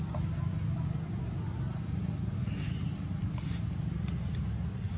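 Outdoor ambience: a steady low rumble with a thin, steady high-pitched whine above it, and a few brief rustles and ticks.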